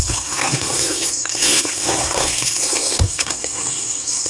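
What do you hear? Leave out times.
Dry leaf litter rustling and crackling underfoot and under hand as someone moves about crouched on the forest floor, with a few dull thuds.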